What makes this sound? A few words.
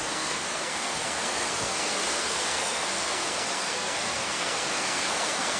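ambient noise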